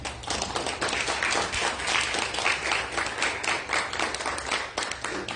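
Audience applauding: a dense patter of many hands clapping that dies away near the end.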